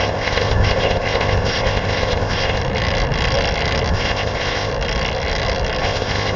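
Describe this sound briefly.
Riding noise from a fixed-gear bicycle on a paved path: a steady rolling sound from the tyres and drivetrain, with frequent small rattles and clicks.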